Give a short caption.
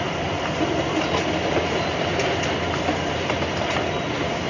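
Steady, loud din of warehouse conveyor belts and packing machinery running, with scattered clicks and rattles.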